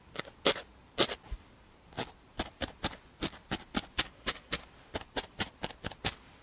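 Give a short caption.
Felting needle stabbing repeatedly into a ball of wool held over a burlap pad.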